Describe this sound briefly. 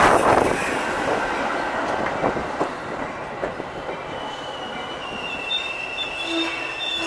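Metra commuter train arriving at a station platform.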